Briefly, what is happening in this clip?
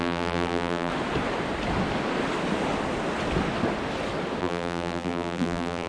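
Whitewater rapids rushing around a kayak in a steady roar, heard close up from the boat, with a few brief louder splashes.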